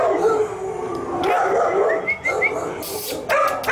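Shelter dogs barking and howling, with a few short high yips about halfway through.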